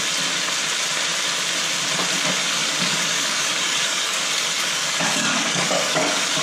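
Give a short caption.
Raw chicken pieces sizzling steadily as they fry in a wok.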